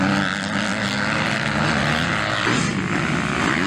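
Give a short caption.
Motocross bike engines running hard, revving up and falling back again and again as the bikes accelerate out of corners and through ruts.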